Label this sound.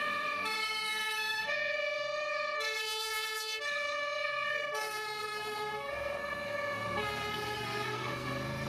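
siren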